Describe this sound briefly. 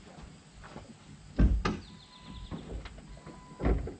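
A couple of thumps and a faint intermittent beeping.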